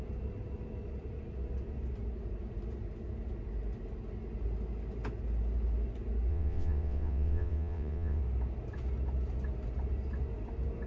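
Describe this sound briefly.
Cabin sound of a Scania Citywide bus driving at motorway speed: steady low engine and road rumble with tyre noise.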